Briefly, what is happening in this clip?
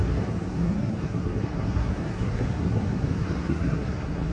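Strong wind buffeting the microphone over choppy water, with waves splashing, a steady loud rumble throughout.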